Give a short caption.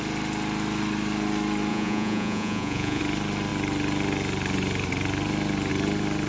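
Homemade radio-controlled lawn mower's engine running steadily as it drives and cuts grass, with a few brief dips in pitch.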